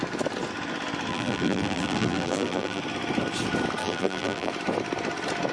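Hand tractor's engine running steadily with a rough, rapid mechanical clatter.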